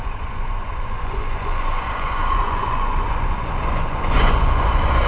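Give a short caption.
Motorcycle being ridden on the road.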